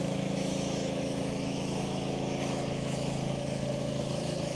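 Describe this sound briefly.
EUY 1500 W electric bike's motor humming steadily at an even cruising speed, with wind and tyre noise.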